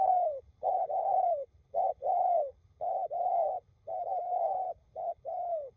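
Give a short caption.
Spotted dove cooing: a few short, soft coos.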